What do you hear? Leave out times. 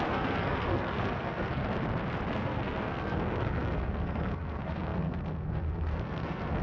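Steady rumbling wind buffeting the microphone of a camera mounted on the roof of a moving car, mixed with the car's road noise.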